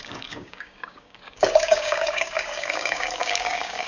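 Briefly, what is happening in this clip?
Close-up eating sounds of a person chewing fried chicken: soft wet mouth clicks and smacks scattered throughout.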